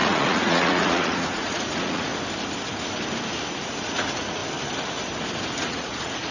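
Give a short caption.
Water spraying and splashing in a stainless-steel vegetable washing machine, its nozzle spray bars running over a mesh conveyor: a steady rushing hiss.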